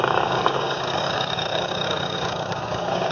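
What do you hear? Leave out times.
Scroll saw running with a number 7 blade, cutting steadily through a thick block of dense poplar, a very difficult cut for that blade.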